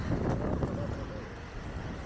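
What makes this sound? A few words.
ocean waves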